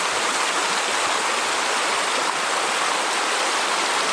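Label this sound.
river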